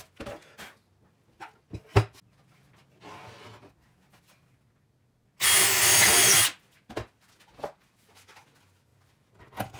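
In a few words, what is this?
drill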